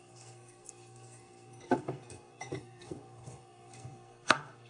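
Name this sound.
tap water, knife chopping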